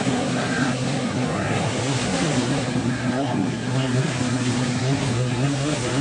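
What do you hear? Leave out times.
Steady drone of a motorboat engine running, its pitch holding nearly level, with the voices of people in the water calling over it.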